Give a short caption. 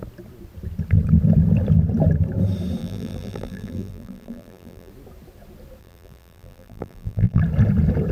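Scuba diver's breathing through a regulator, heard underwater.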